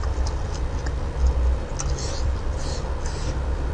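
Close-miked eating sounds: wet chewing and mouth clicks, with the soft squish of fingers mixing rice and chicken curry, over a steady low hum.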